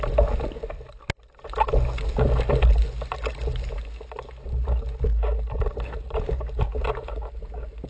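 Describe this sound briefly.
Muffled underwater rumble and swishing of water around a GoPro camera housing as a spearfisher swims.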